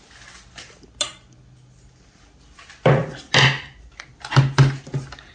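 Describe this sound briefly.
Irregular clicks and knocks of hard plastic and metal parts handled on a table: a radio-controlled car's chassis turned over and set down, and its motor mount worked loose.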